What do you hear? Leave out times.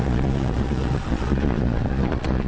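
Steady wind noise buffeting the microphone of a camera carried on a racing bicycle riding at speed.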